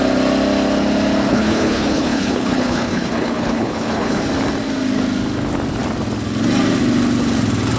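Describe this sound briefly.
ATV (quad bike) engine running while riding, its pitch rising and falling as the throttle is worked.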